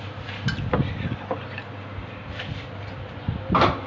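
Hand squishing and turning spice-marinated mutton pieces in a bowl: soft wet squelches and small clicks over a steady low hum. Near the end comes a louder short clatter.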